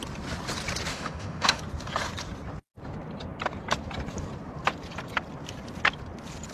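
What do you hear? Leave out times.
Dry wooden sticks knocking and clattering as firewood is gathered and stacked, a scatter of irregular sharp clicks over a steady background noise.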